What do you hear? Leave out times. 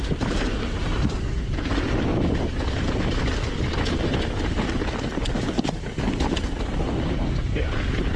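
Full-suspension mountain bike descending a dirt singletrack: a steady rush of wind on the microphone over tyres rolling through dirt and dry leaves, with the bike clattering and knocking over bumps throughout.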